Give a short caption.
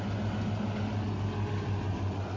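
New Holland TR88 combine's diesel engine running steadily at close range.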